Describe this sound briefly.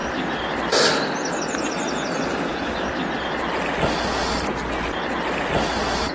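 Steady rush of flowing river water.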